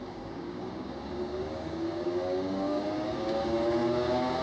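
Class 315 electric multiple unit approaching, its thyristor-controlled traction motors whining in several tones that rise steadily in pitch as it gathers speed, over the rumble of wheels on the track. It grows louder as the train nears.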